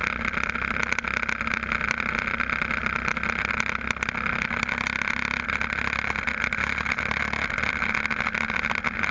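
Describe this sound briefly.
Yamaha TT600E's single-cylinder four-stroke engine running steadily at cruising speed, with wind and road noise rushing over the bike.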